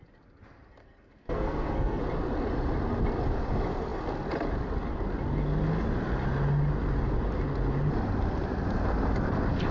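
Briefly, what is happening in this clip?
Loud, steady rumbling wind and street noise on an action camera's microphone.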